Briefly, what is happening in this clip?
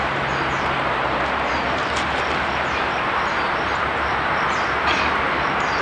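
Outdoor ambience.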